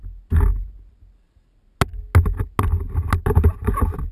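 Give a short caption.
A fish thrashing in a landing net against a kayak's side.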